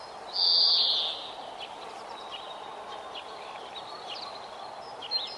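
Birds chirping over a faint steady outdoor hiss. One louder, rasping call comes about half a second in and lasts about a second, and short thin chirps follow, with a few quick ones near the end.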